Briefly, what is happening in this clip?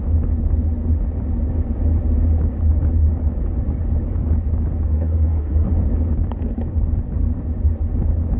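Steady low wind rumble on the microphone and road noise from a bicycle moving at race speed, with a few faint clicks.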